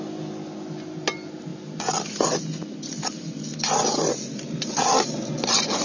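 A metal ladle handle stirring jaggery syrup into coarsely pounded sesame in an aluminium pot: irregular gritty scrapes against the pot from about one and a half seconds in. Before that, a steady hum fades away.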